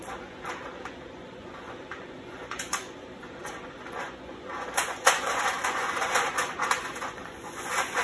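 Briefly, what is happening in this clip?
Steel chain links clinking and sliding on a steel sheet as they are pushed into shape by hand.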